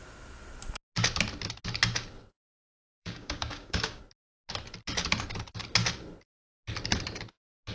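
Typing on a computer keyboard: short runs of rapid keystrokes, each run cutting off abruptly into dead silence before the next.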